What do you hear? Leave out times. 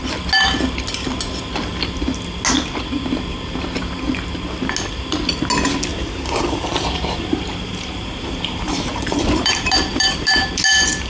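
Metal spoons and forks clinking and scraping against ceramic bowls while eating, in scattered bunches of sharp, briefly ringing clinks.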